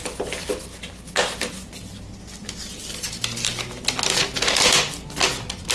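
A folded paper instruction sheet being handled and unfolded, rustling and crinkling in irregular bursts: one sharp crackle about a second in and a busier stretch of rustling in the second half.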